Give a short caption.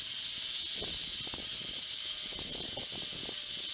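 Zipline trolley pulleys running fast along the steel cable: a steady high whine with hiss, over wind buffeting the microphone.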